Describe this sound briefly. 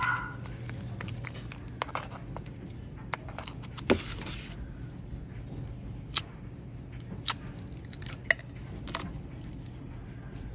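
Scattered light clicks and taps from hands handling a small plastic cup of pink shampoo slime and pulling the slime.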